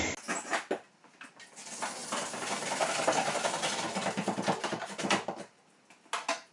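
Handsaw sawing along the edge of a window frame in quick rasping strokes, stopping about five and a half seconds in, then a brief burst of strokes shortly after.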